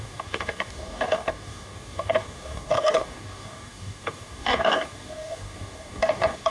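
Light clicks and taps in about six short clusters, spread unevenly, over a faint steady hum.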